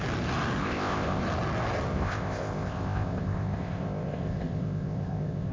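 An F-35A Lightning II's single F135 turbofan engine at takeoff thrust as the jet climbs away, heard as continuous loud jet noise. The high hiss fades over the last few seconds, leaving a deep rumble.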